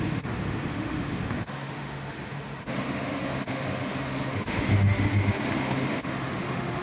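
Pumpkin pieces cooking in a frying pan: a steady sizzling hiss over a low hum, its level jumping abruptly every second or so.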